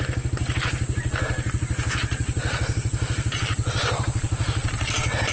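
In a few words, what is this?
engine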